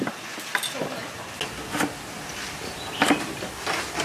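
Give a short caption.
Kitchen knife slicing galangal on a wooden cutting board.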